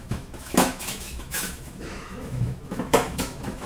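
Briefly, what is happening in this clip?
A box of hockey cards and its packs being torn open by hand: a series of short, sharp rips and crackles of cardboard and pack wrappers.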